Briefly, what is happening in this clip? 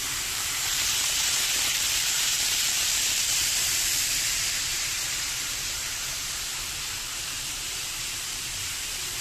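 N gauge model of a 500 series Shinkansen running on model track, its wheels and motor making a light rolling hiss.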